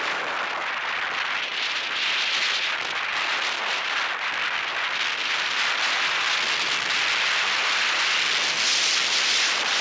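Telemark skis sliding and scraping over hard-packed snow in a steady, loud hiss, mixed with wind rushing past the microphone.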